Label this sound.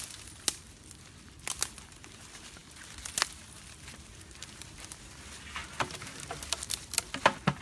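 footsteps and handling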